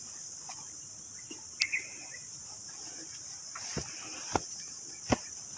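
Steady high-pitched drone of insects in the pepper garden. A short chirp comes about one and a half seconds in, and a few footsteps thud on the dirt path in the second half.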